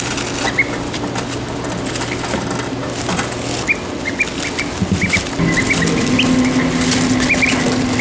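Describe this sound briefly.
Ducklings shifting about in pine-shaving bedding, a steady patter of small rustles and ticks.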